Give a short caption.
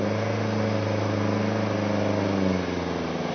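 Off-road vehicle engines revving up and down under load while driving through deep mud and water, over a steady hiss of churning water.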